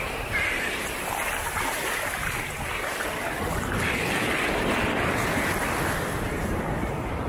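Surf washing onto a sandy shore, with wind buffeting the microphone; the wash swells louder about halfway through.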